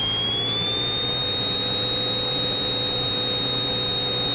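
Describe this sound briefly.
Steady high-pitched electrical whine in the Cessna 172's cockpit audio feed, over a faint low drone.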